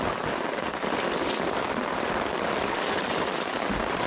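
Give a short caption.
Heavy rain falling on a tarp and wet ground.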